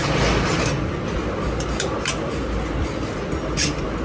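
Sharp metallic clicks and light knocks from a Chinese AK-pattern rifle being handled, about half a dozen spread through, over a steady low hum.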